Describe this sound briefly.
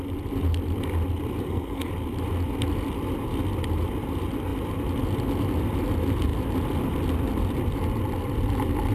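Steady rumble of wind on the microphone and road noise while riding a bicycle.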